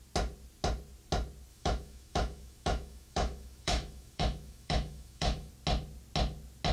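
Drum sticks playing taps on a rubber practice pad: quiet, even strokes from alternating hands, about two a second.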